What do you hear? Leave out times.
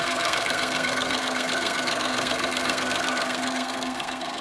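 Daewoo Matiz three-cylinder petrol engine idling steadily, heard close up in the open engine bay.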